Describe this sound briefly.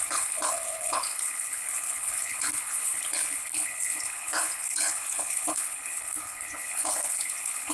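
Chopped onion and garlic sizzling in hot oil in a wok, with a metal spatula scraping and clinking against the pan as they are stirred.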